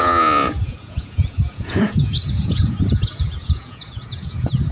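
A short, wavering bleat near the start, then scattered bird chirps over a low rumble.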